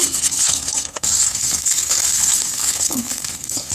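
Foil wrapper of a Kinder Surprise chocolate egg being peeled off and crumpled by hand: a continuous crinkling full of sharp crackles, stopping just before the end.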